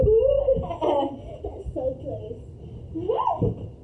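Young girls' voices and giggling, with no clear words, and a couple of dull low thumps, one just after the start and one near the end.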